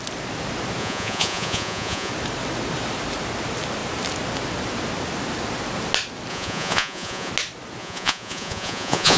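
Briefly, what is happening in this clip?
Chocolate-bar squishy toys cracking as they are bent between the fingers: about twenty sharp, separate snaps at irregular intervals.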